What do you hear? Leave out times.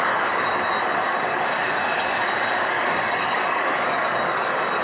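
Boeing 767-300's twin GE CF6-80C2 turbofan engines running at taxi power as the airliner taxis past. A steady jet rush with a high fan whine grows gradually louder as the aircraft draws nearer.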